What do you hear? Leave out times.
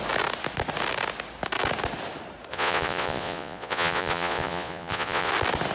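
Fireworks display.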